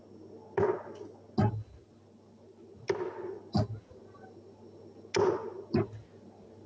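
Six steel-tipped darts thudding into bristle dartboards, in three pairs a little under a second apart, over a faint steady hum.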